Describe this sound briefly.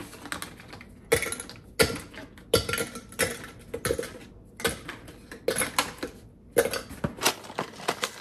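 Kitchen countertop handling.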